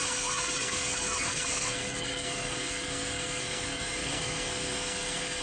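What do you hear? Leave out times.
Water pouring from a plastic nozzle into a water-filled tank, over a steady machine hum with several fixed tones from the pump and ultrasonic equipment.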